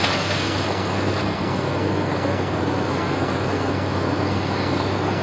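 Caterpillar demolition excavator with hydraulic shears running steadily: a constant low engine hum under an even rush of noise.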